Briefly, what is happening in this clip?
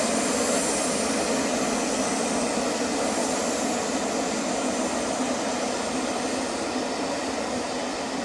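Matterhorn Gotthard Bahn car-shuttle train, an electric locomotive hauling a passenger coach and flat car-carrying wagons on metre-gauge track, rolling past with a steady rumble of wheels on rails.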